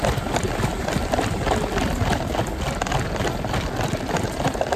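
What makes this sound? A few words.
handling noise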